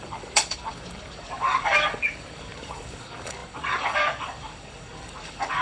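Chickens clucking nearby, three short bursts of calls about two seconds apart, over a steady low rumble. A single sharp click comes just under half a second in.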